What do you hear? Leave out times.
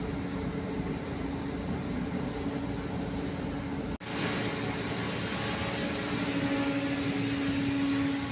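Car ferry's engine running with a steady hum under rumbling wind noise.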